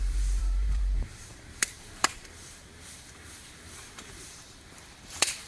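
A deep rumble on the microphone for about a second and a half, then sharp knocks, twice close together and once louder near the end, as baked root vegetables are handled and set down on the leaves of an opened earth oven.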